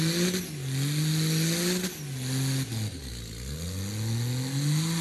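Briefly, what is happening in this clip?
Pickup truck doing a burnout.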